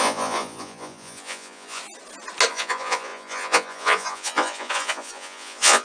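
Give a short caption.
Workshop handling sounds: scattered clicks, taps and knocks of plastic and metal parts being picked up, set down and fitted by hand.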